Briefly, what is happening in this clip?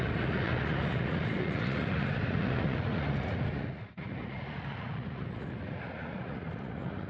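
Jet engines of an Embraer E190 regional jet running steadily at low ground power, a continuous rumble with a faint high whine.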